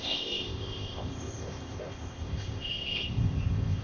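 Steady low street-traffic rumble, with short high-pitched tones twice, once near the start and once about three seconds in.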